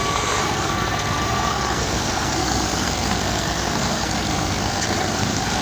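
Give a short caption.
Fiat 640 tractor's four-cylinder diesel engine running steadily under load, driving a thresher through its belt pulley, with the thresher's own hum and rattle mixed in. A faint thin whine comes and goes over the noise.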